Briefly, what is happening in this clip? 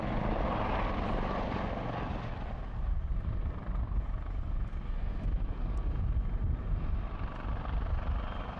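Two Westland Lynx-family helicopters flying a display pass in formation.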